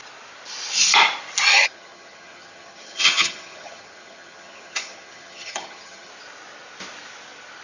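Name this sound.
vegetable cutter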